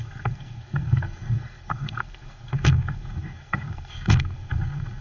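Water slapping against the hull of a small fishing boat rocking on open swell: irregular sharp knocks, the two loudest about three and four and a half seconds in, over a low steady rumble.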